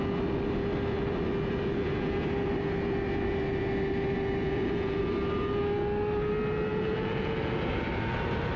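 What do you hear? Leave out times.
Motorcycle engines running hard during track practice.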